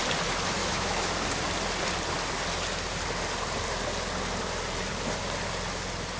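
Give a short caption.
Engines of a UAZ van and a Toyota RAV4 on a tow strap running slowly through deep floodwater, with water churning and rushing around the wheels and bodywork.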